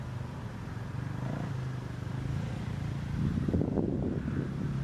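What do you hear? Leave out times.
Jeep Liberty engines running steadily at low speed as the SUVs crawl over dirt and sand trails, with two stretches of rushing noise over the engine.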